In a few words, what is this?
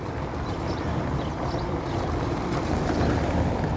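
boat engine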